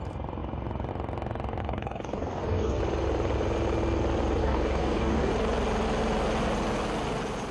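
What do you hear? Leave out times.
A formation of military helicopters flying over, their rotors beating over the engine noise.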